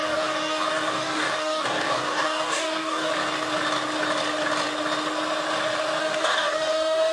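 Electric hand mixer running steadily with an even motor whine, its beaters whisking a butter, sugar and egg cookie batter.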